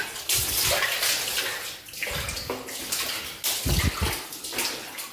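Footsteps wading through shallow water, splashing and sloshing every second or two.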